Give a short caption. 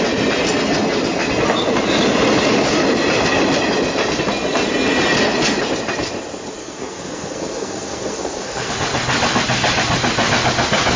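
Passenger coaches rolling past close by, steel wheels clattering over rail joints. After a brief quieter gap the train is heard again: a steam locomotive hauling its coaches along the line.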